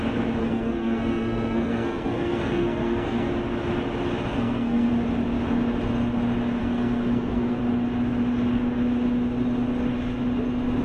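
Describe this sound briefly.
A long train of unpowered multiple-unit cars rolling past on the rails in a continuous rumble, with steady humming tones that change pitch a few times.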